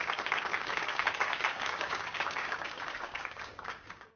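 Audience applauding: many hands clapping, easing off slightly and then cutting off suddenly about four seconds in.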